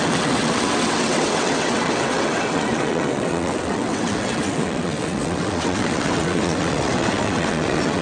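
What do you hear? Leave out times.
Freight train cars (covered hoppers, coil steel cars and boxcars) rolling past close by: a loud, steady rolling noise of steel wheels on the rails.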